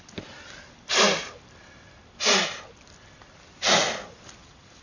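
A person close to the microphone takes three forceful breaths, about a second and a half apart, each a rush of air that fades out downward.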